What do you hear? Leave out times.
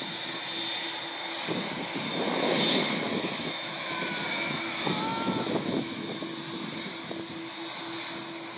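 Airliner engines running: a steady hum with a thin high whine above it, rising and falling in loudness.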